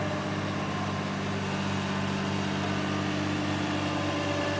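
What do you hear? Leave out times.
Caterpillar high-reach demolition excavator's diesel engine running steadily, with a few sharp knocks as its attachment works at the building.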